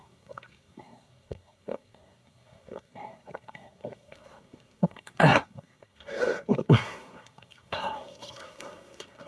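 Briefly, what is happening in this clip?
Close-up eating sounds of a fried chicken leg.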